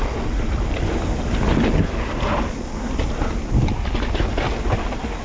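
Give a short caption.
Wind rushing over an action camera's microphone as a mountain bike descends a dirt trail at speed, with tyre noise and frequent knocks and rattles from the bike over bumps.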